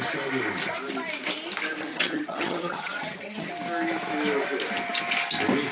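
Indistinct speech in the room, with an on-and-off steady tone and a few sharp clicks, several of them bunched near the end.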